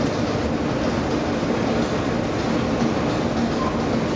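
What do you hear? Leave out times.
Escalator running while being ridden downward.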